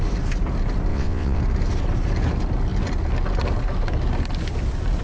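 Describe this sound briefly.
Vehicle driving slowly over an unplowed snow-covered dirt road: a steady low rumble of engine and tyres, with scattered clicks and knocks.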